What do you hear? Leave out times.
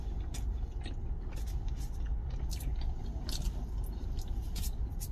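A man biting into and chewing a thick rye-bread egg-mayo sandwich with pollock roe, heard as scattered mouth clicks and small crunches. Under it runs a steady low rumble in the truck cab.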